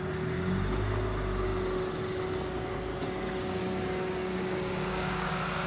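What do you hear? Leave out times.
Crickets chirping in a fast, even pulse.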